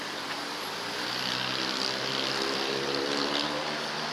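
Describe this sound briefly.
Road vehicle noise: a steady rush of traffic or tyre noise.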